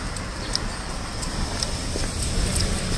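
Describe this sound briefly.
Road traffic: vehicles passing.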